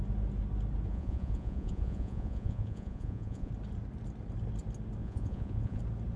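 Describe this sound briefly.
Engine and road noise of a moving Ford, heard from inside the cabin.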